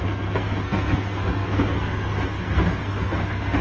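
Hotpoint NSWR843C front-loading washing machine in its final rinse: the drum turns wet laundry through water over a steady motor hum. Irregular splashes and knocks come as the load tumbles.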